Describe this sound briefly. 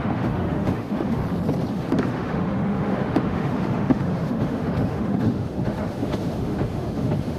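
Alpine slide sled running down the track: a steady rumble with wind on the microphone.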